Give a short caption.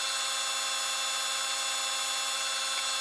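Metal lathe running steadily, its spindle drive giving a steady whine of several tones while a small steel pin is turned down toward 5 mm in light passes.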